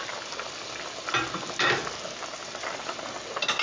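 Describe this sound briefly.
A spoon stirring and scraping through pho broth in an enameled pot, with scattered sharp knocks against the pot.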